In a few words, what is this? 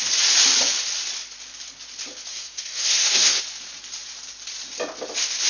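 plastic bag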